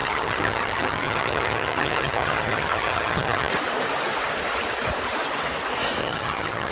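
River water flowing: a steady rush, with one soft thump about three seconds in.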